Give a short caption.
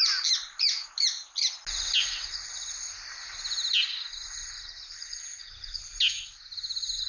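Bull-headed shrike calling.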